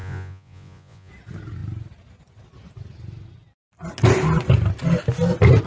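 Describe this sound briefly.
Big cats fighting.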